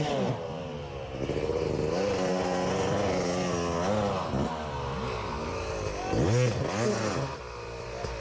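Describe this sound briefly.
Dirt bike engines revved hard in repeated bursts, pitch climbing and dropping again and again, as the bikes are worked over fallen logs on a steep trail.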